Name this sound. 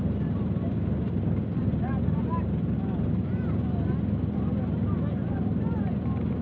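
engine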